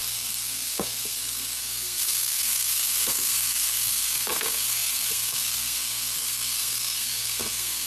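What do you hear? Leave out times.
Chicken pieces sizzling in hot oil in a nonstick frying pan.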